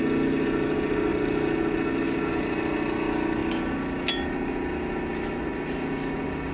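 Large belt-driven exhaust fan's three-phase electric motor running with a steady mechanical hum that eases off slightly, and a brief click about four and a half seconds in.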